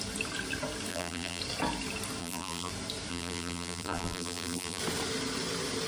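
Juice trickling and pouring into a glass mug, with a light knock about one and a half seconds in and another about three and a half seconds in.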